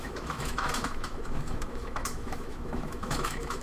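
Light fixture being moved and adjusted by hand: a run of irregular small clicks, taps and rattles.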